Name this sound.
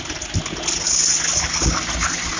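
concrete pour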